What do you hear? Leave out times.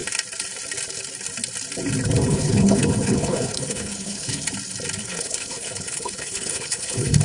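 Underwater.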